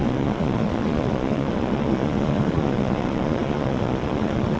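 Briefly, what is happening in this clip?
Water rushing and swirling in the Rain Oculus, a large inverted acrylic bowl, as it spins into a whirlpool.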